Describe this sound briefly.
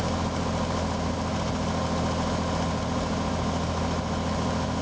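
Cessna 182's six-cylinder piston engine and propeller droning steadily as heard inside the cabin during the landing approach.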